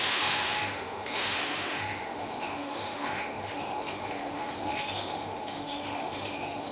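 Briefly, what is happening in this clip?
Zucchini, carrot and squash slices frying in a pan of hot oil: a steady sizzle, with a few short taps and scrapes of a metal spoon against the pan.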